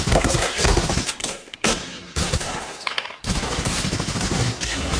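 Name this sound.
gunfire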